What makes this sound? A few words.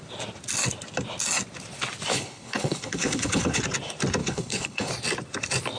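wood filing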